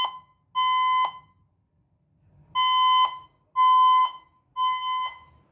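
Fire alarm voice-evacuation speaker sounding the temporal-three evacuation tone, a steady high beep about half a second long. Two beeps end one group of three, then after a pause of about a second and a half comes a full group of three, the standard pattern that signals occupants to evacuate.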